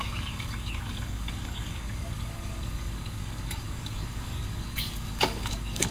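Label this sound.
pouring liquid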